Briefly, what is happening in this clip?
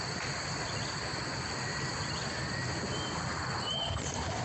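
Outdoor insect ambience: a steady high insect drone, with short falling chirps in groups of three that come back a few times.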